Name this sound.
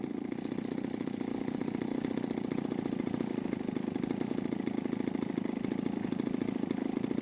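engine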